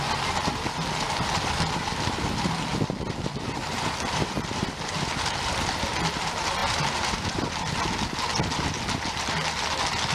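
Hooves of a large mounted cavalry escort clattering on cobbled pavement, mixed with the engines of a police motorcycle and motorcade cars driving past.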